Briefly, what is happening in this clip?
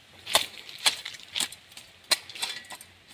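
Light crunching and clicking of dry soil clods and fallen leaves being moved around the base of a newly replanted tree.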